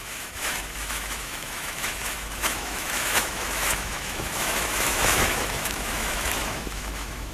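Dry leaf litter rustling and crackling under mouflon hooves, with a few sharp ticks among the rustling.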